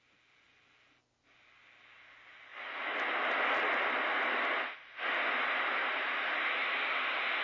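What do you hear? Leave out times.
Static hiss from the loudspeaker of a Johnson Messenger Two vacuum-tube CB radio, switched abruptly off and back on several times as the squelch control is worked, the squelch muting and opening the receiver noise.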